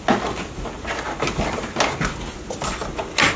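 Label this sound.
sewing machine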